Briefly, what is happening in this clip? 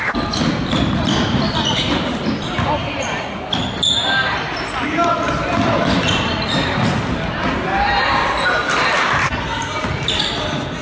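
Basketball dribbled and bouncing on a hardwood gym floor, with players and spectators calling out, all echoing in a large hall.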